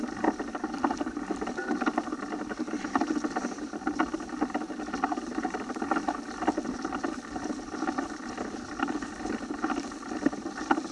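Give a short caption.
Mountain bike rolling fast over a bumpy, leaf-covered dirt forest track: steady tyre rumble with constant irregular rattling and clattering from the bike as it runs over the rough ground.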